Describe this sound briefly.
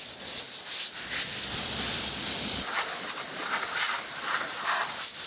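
Compressed-air blow gun on a red air hose, hissing loudly and steadily as it blows water off a freshly washed car's body and gaps.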